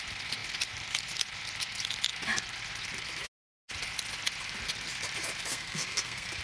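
Mukbang eating sounds from a large cooked prawn: the shell being pulled apart and crunched and the meat chewed, a dense run of small crackles and clicks. The sound cuts out for a moment about three and a half seconds in.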